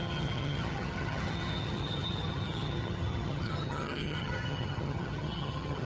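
Steady hum of road traffic from the street, with one brief louder sound about four seconds in.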